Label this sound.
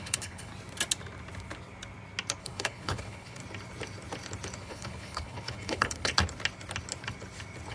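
guitar hardware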